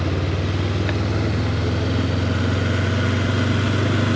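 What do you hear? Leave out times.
Honda CB500X motorcycle's parallel-twin engine running steadily under way.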